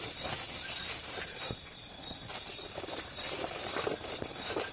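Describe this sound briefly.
Banana leaves rustling and crinkling in short, scattered strokes as they are wiped and smoothed flat by hand, over a steady high-pitched chorus of night insects.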